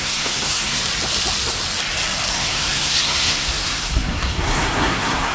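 Garden hose spraying water onto the dirt floor of a chicken run: a steady, rain-like hiss of water hitting wet ground. About four seconds in the sound turns duller as the spray moves toward the side of the run.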